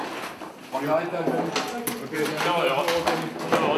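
A man speaking in French at a moderate level, with a few short, sharp clicks and knocks of handled equipment among the words.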